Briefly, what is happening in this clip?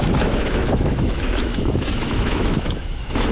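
Wind rushing over the camera microphone and mountain bike tyres rolling over a dirt trail during a fast descent, a steady loud rush that drops off briefly a few times.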